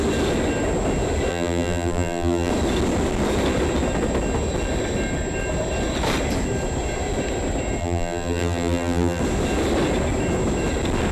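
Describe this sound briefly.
Long freight train of tank cars and gondolas rolling past at a level crossing: a steady rumble of wheels on rail with scattered clicks as wheels cross the rail joints. A crossing bell rings over it in steady high tones.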